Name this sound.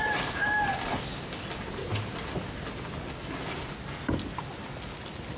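rooster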